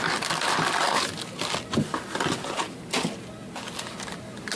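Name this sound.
booster pack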